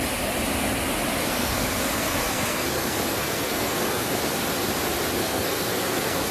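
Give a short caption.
Mountain stream rushing over rocks, a loud, steady wash of water.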